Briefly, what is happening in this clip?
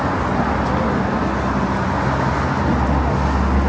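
Street traffic.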